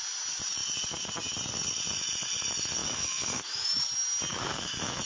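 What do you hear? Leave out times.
Angle grinder with a thin cutting disc cutting the outline of a cleaver blank made from old leaf-spring steel.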